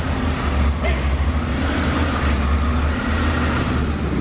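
Motorcycle engine running with a steady low drone.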